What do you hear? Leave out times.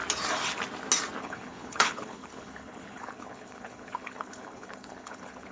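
Vegetable curry boiling vigorously in a pan, a steady bubbling.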